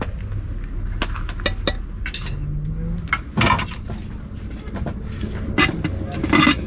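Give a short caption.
Dishes and cutlery clinking and knocking now and then as a meal is served and eaten: scattered short, sharp clinks of plates, bowls and spoons.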